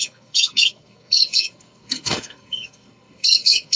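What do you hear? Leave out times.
Scarlet-chested parakeets chirping in short clusters of rapid, high twitters that recur throughout.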